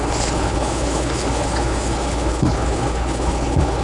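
Two short plastic clicks, about two and a half seconds in and again near the end, as the camping lantern's plastic housing is handled and worked apart, over a steady background hum and hiss.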